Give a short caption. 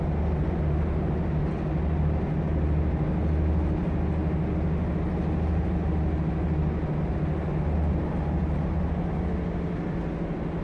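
Volvo single-deck bus on the move, heard from inside the saloon: a steady low diesel engine drone mixed with road and body noise.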